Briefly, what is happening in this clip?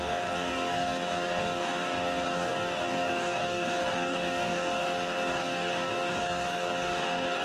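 Motorboat engine running steadily at speed, with wind and water rushing from the wake.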